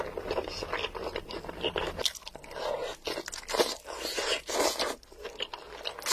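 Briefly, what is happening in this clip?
Close-miked mouth sounds of eating by hand: wet chewing and smacking of mouthfuls of biryani rice and curried meat, with frequent sharp clicks and crunches at an irregular pace.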